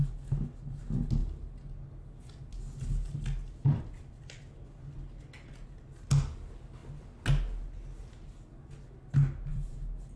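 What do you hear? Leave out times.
Stack of baseball trading cards being thumbed through in the hands.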